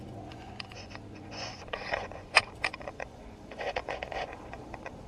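Vinegar-soaked steel wool scrubbing rust off the metal dome of an air-conditioner compressor, in irregular rasping strokes that begin about half a second in, with one sharp knock near the middle.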